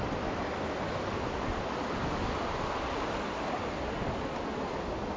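Ocean surf washing steadily on a beach, mixed with wind buffeting the microphone.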